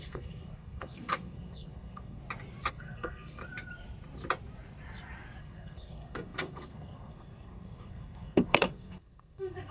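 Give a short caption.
Scattered small clicks and taps of hands handling wiring and plastic parts behind a car's headlight.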